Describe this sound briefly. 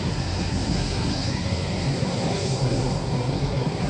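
Sewer jetting truck's engine running steadily, driving its high-pressure water pump while a grease-blocked drain line is jetted.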